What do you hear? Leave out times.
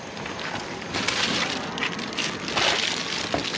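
Plastic bags of oranges rustling and crinkling as they are handled and packed between plastic baskets, with several sharp knocks and clicks.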